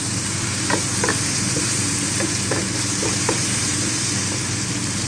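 Sliced cabbage, onion and bell peppers sizzling in oil in a non-stick frying pan, with a steady hiss, while a wooden spatula stirs them and scrapes and taps against the pan every second or so.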